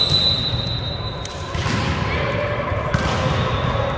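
A referee's whistle blown once, a steady shrill note lasting just over a second, over the hubbub of a gym. About three seconds in comes a single sharp hit.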